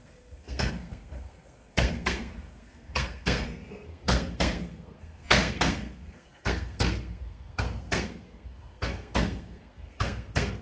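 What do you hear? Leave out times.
Boxing gloves striking focus mitts in one-two combinations.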